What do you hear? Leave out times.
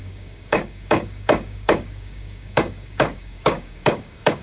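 A hand tool striking wood or bamboo: about fifteen sharp, separate blows at an uneven pace.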